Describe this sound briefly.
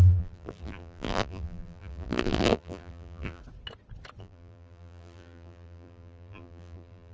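Polyurethane leaf-spring bushes being greased and worked into a leaf-spring eye.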